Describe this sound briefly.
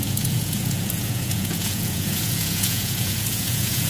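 Chicken tocino sizzling steadily as it fries in a nonstick pan, over a steady low hum.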